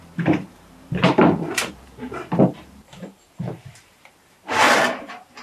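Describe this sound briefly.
Knocks and clunks of things being handled on a storage shelf.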